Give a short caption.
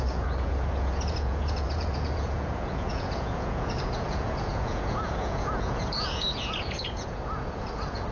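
Brown-eared bulbuls calling: short repeated call notes.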